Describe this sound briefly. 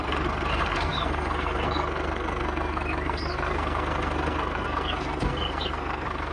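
Tractor engine running steadily at a low idle-like beat, with short high chirps now and then.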